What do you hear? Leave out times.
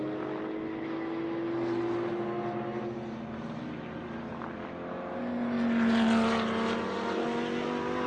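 Race cars' engines going past one after another, each note swelling as the car comes by and falling away, with several engines overlapping.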